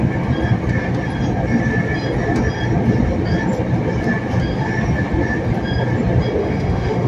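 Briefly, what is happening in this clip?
Steady rumble of a Metrolink commuter rail car rolling along the track at speed, heard from inside the car, with a faint steady high whine over it.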